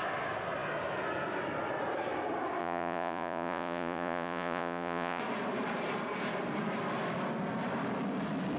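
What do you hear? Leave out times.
Loud jet noise from a Rockwell B-1B Lancer's four General Electric F101 turbofans as the bomber passes overhead.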